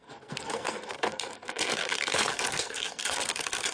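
Thin vacuum-formed plastic packaging tray crinkling and crackling as hands flex it around the action figures. It starts about half a second in with scattered crackles and becomes a dense, continuous crackle from about two seconds in.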